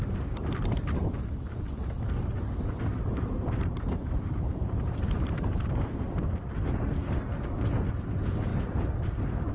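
Wind buffeting an action camera's microphone while riding a mountain bike at speed on a paved road, a steady heavy rumble. A few sharp clicks sound in the first half.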